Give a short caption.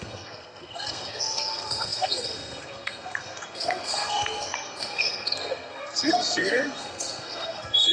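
Indoor gym during a basketball game.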